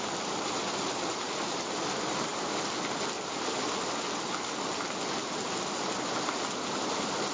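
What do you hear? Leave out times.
Heavy rain pouring down steadily.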